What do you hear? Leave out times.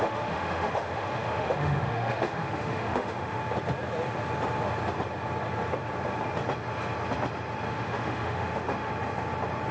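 KiHa 40 diesel railcar running steadily along the line.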